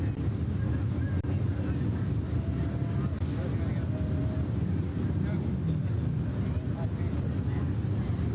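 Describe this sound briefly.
A steady low rumble, with indistinct voices of people talking faintly over it.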